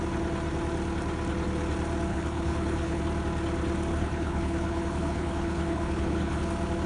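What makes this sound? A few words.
tractor engine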